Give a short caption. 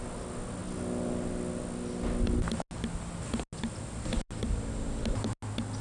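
Steady low mechanical hum holding several pitches.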